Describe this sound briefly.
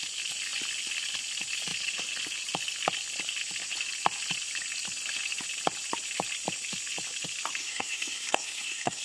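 Pestle pounding in a mortar.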